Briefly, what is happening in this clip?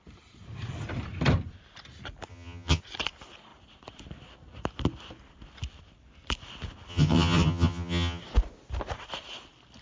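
Handling noise from a phone camera being moved about and set down on a carpeted floor: irregular knocks and clicks on the microphone with rustling of fabric.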